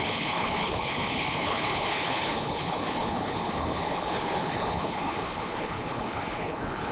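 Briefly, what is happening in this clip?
Handheld gas torch flame hissing steadily while heating small brass lure parts to flow solder onto them.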